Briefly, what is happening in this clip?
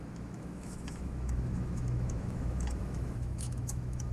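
Small metallic clicks and jingles from a bicycle drum-brake cable.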